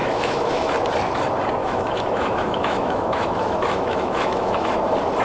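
Dry tinder bundle crackling and rustling as it is rubbed and twisted between gloved hands, many small irregular crackles over a steady hiss.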